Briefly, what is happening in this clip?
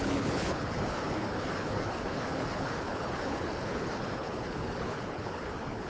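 Loud wind rush over an onboard camera on an electric-powered FMS 1400mm T-28 Trojan RC plane, mixed with the drone of its motor and propeller. The sound changes abruptly several times as the clips cut from one to the next.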